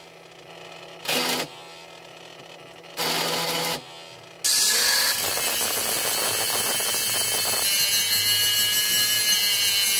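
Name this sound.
welder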